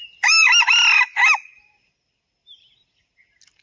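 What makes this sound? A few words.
junglefowl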